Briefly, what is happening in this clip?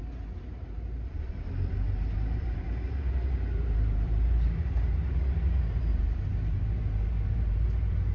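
Steady low engine and road rumble of a moving road vehicle, heard from inside the cabin.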